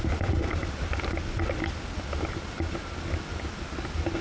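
Irregular knocks and thumps of children clambering into a large hollow ring sculpture, their shoes and bodies bumping against its inside; the loudest thump comes right at the start.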